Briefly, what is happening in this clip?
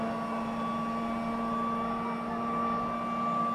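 Leaf blower switched on suddenly and running at a steady pitch: a constant whine over a rush of air.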